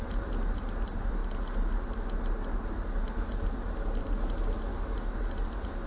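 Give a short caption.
Car driving on a wet road, heard from inside the cabin: steady road and engine noise with tyre hiss from the wet surface. Faint irregular ticks run through it.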